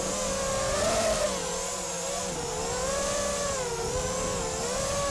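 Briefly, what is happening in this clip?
Lumenier QAV210 racing quadcopter's Cobra 2204 2300kv brushless motors and HQProp 5040 three-blade propellers whining in flight, the pitch rising and falling constantly with the throttle.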